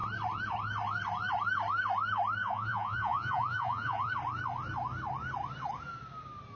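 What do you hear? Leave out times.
Emergency vehicle siren on a fast yelp.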